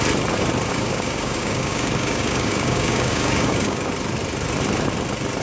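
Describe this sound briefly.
Small motorboat's engine running steadily at speed, with the wake churning and rushing along the hull.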